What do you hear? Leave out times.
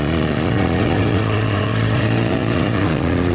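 Truck engine revving hard and held at high revs, straining under load in a truck tug-of-war pull.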